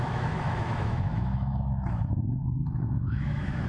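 Triumph Tiger Sport 660's three-cylinder engine running under way on track, its revs rising and falling about halfway through.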